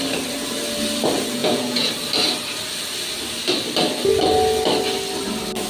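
Metal spatula scraping and clinking against an aluminium wok as spice paste and bay leaves are stir-fried in oil, over a faint sizzle. The strikes come irregularly from about a second in, the loudest around four seconds in.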